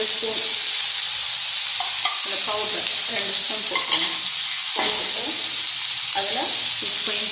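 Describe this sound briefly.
Onions, tomatoes and green chillies sizzling in hot oil in a non-stick kadai while a wooden spatula stirs and scrapes them.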